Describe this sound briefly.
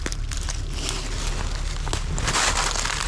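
Footsteps crunching and rustling through dry leaf litter and undergrowth, in two louder spells.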